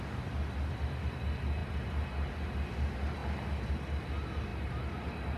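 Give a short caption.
Diesel locomotives of an approaching freight train, led by an EMD SD75I, running with a steady low rumble and a thin high whine that grows louder as they draw near.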